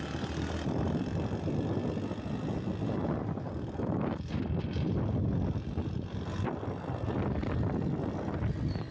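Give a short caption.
A motor vehicle riding along a road, with road and engine noise and wind buffeting the microphone in uneven gusts.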